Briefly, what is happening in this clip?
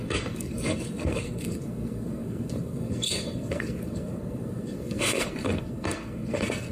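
Hands pulling apart raw turkey wings in an aluminium foil pan: scattered, irregular small clicks and taps over a steady low hum.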